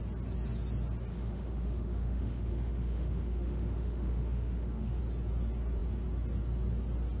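A steady low rumble of background noise, even throughout, with no distinct events.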